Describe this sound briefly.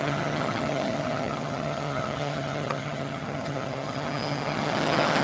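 Heavy diesel lorries passing on a motorway. First an engine drone whose pitch slowly falls as one truck moves away.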